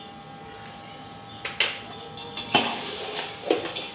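A perforated metal ladle clattering and scraping against a large aluminium pot as dry roasted poha flakes and peanuts are tossed together. The clatter starts about two seconds in: several sharp knocks with a rustling scrape between them.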